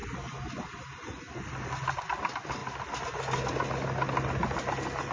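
Heavy construction machine's engine running steadily with light rattling and clanking, getting louder about two seconds in.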